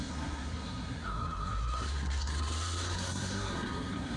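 Diesel engine of a Caterpillar 12K motor grader running, with a heavy machine's reversing alarm sounding over it: one longer beep about a second in, then a few shorter ones.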